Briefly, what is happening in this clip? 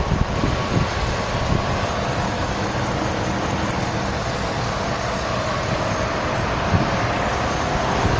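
Dodge Ram pickup's engine idling steadily.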